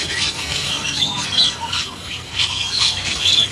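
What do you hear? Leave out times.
A flock of parrots chirping, with many short, high calls overlapping throughout.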